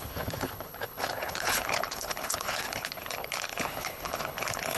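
Plastic bait packaging crinkling and rustling as it is handled and pulled out of a cardboard box, with many small irregular clicks and taps.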